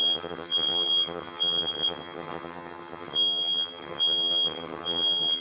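Smoke alarm sounding its evacuation pattern: high, steady beeps about half a second long, in groups of three with a short pause between groups. It is triggered by smoke from a wastebasket fire.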